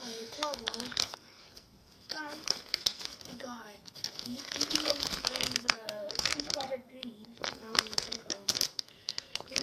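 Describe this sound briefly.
The crinkly packaging of a 25-piece pack of toy army soldiers being torn open and handled by hand, in repeated bursts of crackling crinkles. A child's voice makes sounds without clear words in between.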